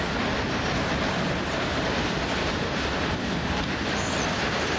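Steady rumble and wheel noise of a train rolling through a railway station, with a faint clickety-clack over the rail joints.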